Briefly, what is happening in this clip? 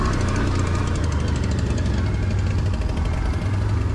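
Off-road vehicle engine running loud and continuous, its revs rising and falling as it is ridden.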